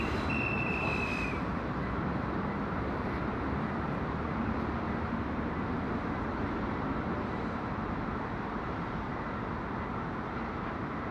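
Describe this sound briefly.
Electric passenger trains rolling past on curved track.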